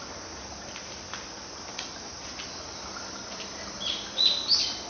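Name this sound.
songbird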